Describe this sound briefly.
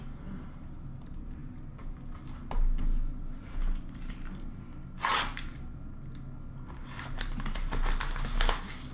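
Trading-card pack wrappers being torn open and crinkled, with cards handled between, in irregular bursts of rustling and light clicks.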